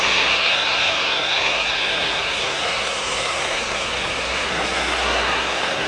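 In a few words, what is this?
jet engine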